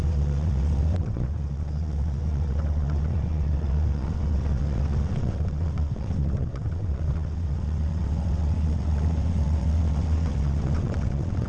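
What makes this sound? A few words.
ATV engine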